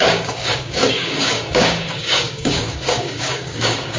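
Wooden spatula stirring and scraping dry roasted semolina and sugar around a nonstick kadhai, in repeated rasping strokes about twice a second.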